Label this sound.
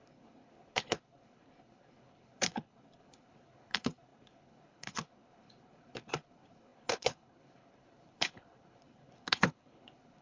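trading cards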